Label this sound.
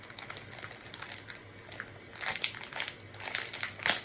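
plastic wrapper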